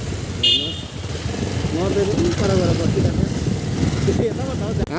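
Motorcycle being ridden on a rough road, its engine and road noise running with a short horn beep about half a second in. The riding noise drops away suddenly about four and a half seconds in.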